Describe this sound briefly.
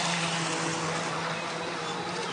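Small engine of a radio-controlled model cabin cruiser running at a steady high buzz.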